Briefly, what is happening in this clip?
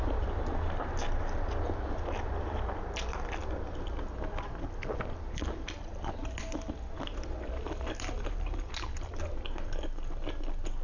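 Close-miked mouth sounds of a person chewing and biting spicy rice-noodle salad with shrimp and lettuce.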